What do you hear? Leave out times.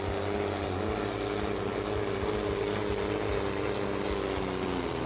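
Fendt pulling tractor's diesel engine running hard under full load, dragging the weight-transfer sled. Its pitch holds fairly steady.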